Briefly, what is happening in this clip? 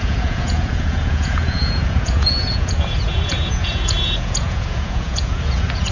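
Outdoor ambience with a steady low rumble and a thin, steady high-pitched buzz.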